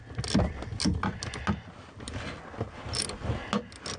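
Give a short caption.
Socket wrench, swivel and extension clicking and rattling as the top 10 mm bolt of the accelerator pedal assembly is worked loose.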